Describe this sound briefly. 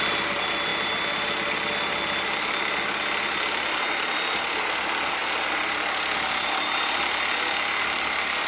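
Corded reciprocating saw running steadily at full speed, its blade cutting through the trunk of a fresh-cut Christmas tree, with a steady high motor whine over the sawing noise.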